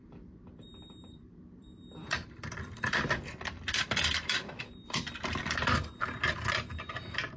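Keys jangling and a rapid run of sharp plastic and metal clicks and clacks as a key-reset Edwards SIGA-278 fire alarm pull station is unlocked, its front cover swung open and shut again. The clicking starts about two seconds in, after a quiet start.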